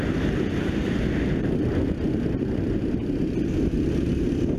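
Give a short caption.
A 9 hp kart engine heard close up from an onboard camera, running hard through a lap.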